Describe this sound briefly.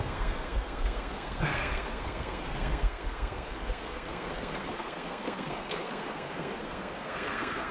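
Small trout river flowing, a steady even rushing of water, with a few short faint sounds here and there.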